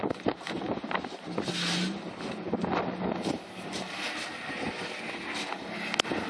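Dust-storm wind gusting hard over the phone's microphone, a loud rushing roar broken by scattered sharp knocks and clatter.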